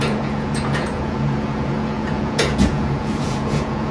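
A few light clicks and taps as a threaded knob bolt and washer are handled and fitted against a tractor's bonnet panel, the loudest pair a little before three seconds in, over a steady low hum.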